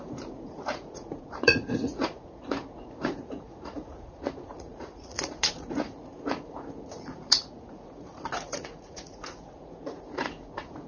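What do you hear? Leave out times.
A person chewing grilled fish close to the microphone: irregular wet crunches and mouth clicks.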